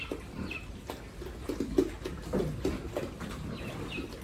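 Pigs grunting in short, low, irregular bursts, with a few brief high chirps and clicks between them.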